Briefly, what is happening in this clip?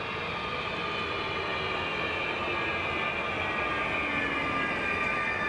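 Electric multiple unit running slowly past. Its traction motors whine in several tones that slide steadily down in pitch as it slows, over a continuous rolling rumble of wheels on rail.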